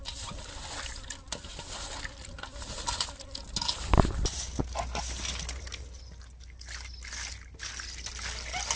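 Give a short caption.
Hands scrubbing shelled snail meat with rock salt in a stainless steel bowl to clean it: a continuous wet, gritty rubbing with many small clicks against the metal.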